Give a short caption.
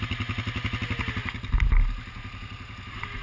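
ATV engine idling with an even, rapid pulse.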